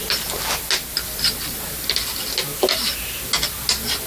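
A metal spatula clicks and scrapes against a plate as potato slices are pushed off it into a frying pan: about a dozen sharp, irregular clicks.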